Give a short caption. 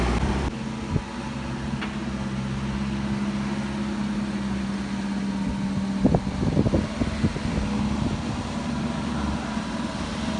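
Diesel engine of a JCB backhoe loader running steadily while it digs a foundation pit, its level shifting at a few cuts.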